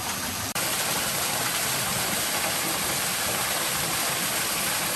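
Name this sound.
waterfall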